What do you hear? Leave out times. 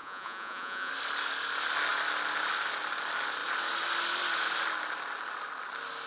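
Dirt modified race car's V8 engine at racing speed, heard from inside the car. The pitch climbs and drops back over and over as the car accelerates down the straights and lifts into the turns.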